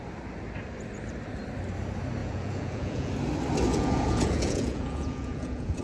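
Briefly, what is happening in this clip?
Street traffic.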